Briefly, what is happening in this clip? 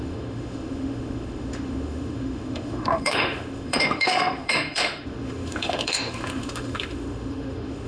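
Ice cubes dropped by hand into a tall drinking glass, clinking against the glass and each other.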